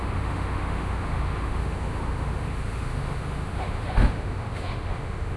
左營區果峰里, Kaohsiung City - In the bazaars and markets
In the bazaars and markets within the community, Traffic Sound, The weather is very hot